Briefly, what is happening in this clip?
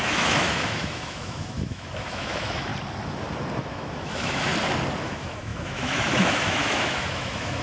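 Small sea waves breaking and washing up onto a sandy beach.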